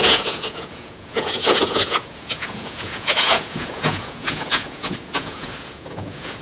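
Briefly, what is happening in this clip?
Sandpaper worked by hand over pine spindles and rails.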